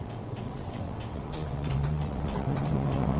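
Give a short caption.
City bus diesel engine heard from inside the front of the cabin, idling.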